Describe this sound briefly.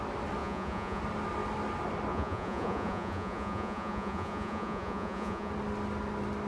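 Interior of a Tobu Tojo Line commuter train (set 11661F) running between stations: steady rolling noise with a motor hum whose pitch creeps slightly upward.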